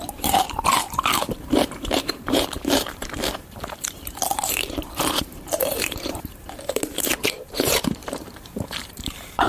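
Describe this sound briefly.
Close-miked biting and chewing of whole pickles: crisp crunches coming in quick, irregular succession.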